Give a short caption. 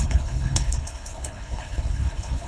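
Computer keyboard keys pressed in scattered single strokes, entering software shortcut keys one at a time rather than steady typing, over a low steady rumble.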